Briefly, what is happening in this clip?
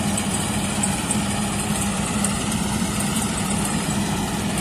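New Holland TC5070 combine harvester running steadily while cutting alfalfa with its grain header: engine and threshing machinery with a constant low hum.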